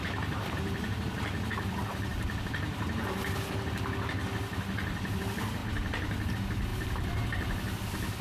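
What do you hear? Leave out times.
An engine idling steadily.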